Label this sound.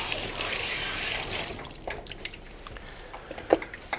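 hose water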